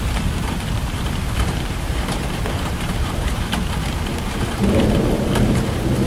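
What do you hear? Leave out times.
Steady rain falling.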